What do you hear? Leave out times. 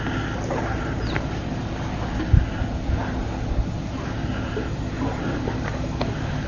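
Insects calling in a steady, high-pitched, unbroken drone, with a few faint clicks over it.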